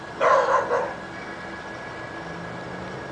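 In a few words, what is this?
dog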